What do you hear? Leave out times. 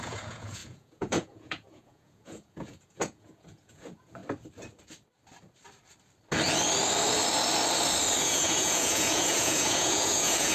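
Table saw running and ripping plywood into strips, its whine dipping and recovering as the blade bites.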